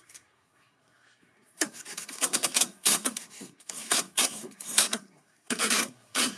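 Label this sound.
cordless drill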